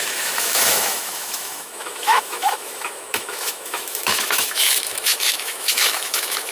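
Banana plant stalk and leaves rustling and crackling as they are handled, with scattered sharp snaps and knocks. Two short chirps about two seconds in.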